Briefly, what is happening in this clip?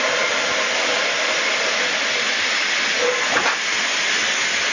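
Compressed air hissing from a blow-gun nozzle held against the inlet pipe of a homemade model beam-engine cylinder. The air drives the piston against a weighted lever.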